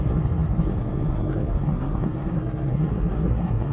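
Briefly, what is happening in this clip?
Steady low hum of a room air conditioner running, with a few faint marker strokes on paper.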